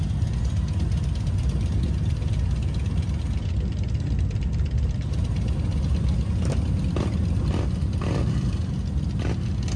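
Many motorcycle engines, largely Harley-Davidson V-twins, idling together in a steady low rumble, with a few short sharper sounds in the second half.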